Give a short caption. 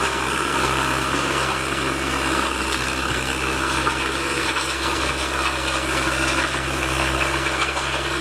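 Fiatagri 80-90 tractor's diesel engine running steadily under load while pulling a five-tine Alpego KD5 subsoiler through the soil.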